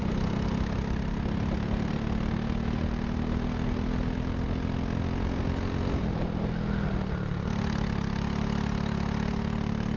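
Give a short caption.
Go-kart engine running hard through a lap, its pitch climbing slowly along the straights and dropping away briefly a few times as the throttle comes off for the corners.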